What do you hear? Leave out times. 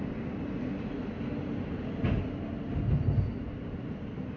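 New York City Subway R160-series train rumble heard inside the car.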